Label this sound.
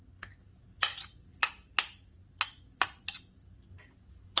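spoon and bowl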